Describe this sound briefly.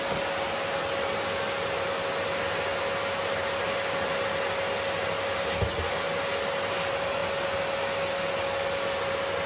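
Bosch BGS21X320 bagless canister vacuum cleaner running steadily with a whine, its bare hose end sucking at fabric on the floor, with a few brief knocks.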